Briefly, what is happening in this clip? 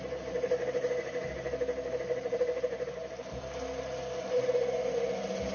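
Sieg C2 mini lathe running under power, its chuck spinning a steel rod while it is turned: a steady mechanical hum and whine.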